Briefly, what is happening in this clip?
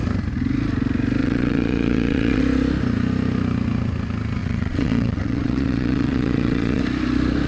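Motorcycle engine running as the bike rides slowly over a sandy dirt track, the revs rising and falling with the throttle.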